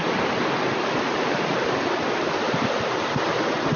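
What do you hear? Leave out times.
Floodwater of the North Saskatchewan River rushing steadily past, fast and turbulent where it pours over submerged riverside railings.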